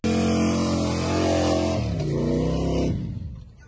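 A Jeep engine starts suddenly, already revved hard and held high while its tyres dig and throw sand. About two seconds in the revs drop away, waver and fade.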